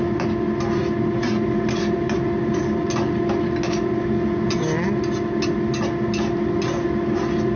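Plastic spatula scraping and knocking against a frying pan while thick chili sauce is stirred, giving irregular clicks several times a second. A steady low hum runs underneath.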